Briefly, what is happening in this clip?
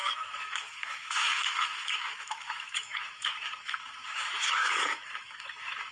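Ice crunching and crackling as a large frozen ice ball is bitten and chewed: a steady string of sharp cracks and crunches, thin-sounding with little low end.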